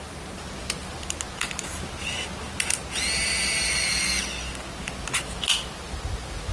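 Olympus OZ 130 zoom compact film camera: a few light clicks, then its lens motor whirs steadily for about a second and a half as the zoom lens retracts. A sharp click near the end as the sliding front cover snaps shut over the lens.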